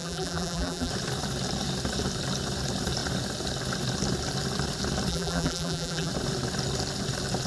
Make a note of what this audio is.
Flush refill from different place compared to the other one from my collection. Korg CM300 Mic and H6 recorder.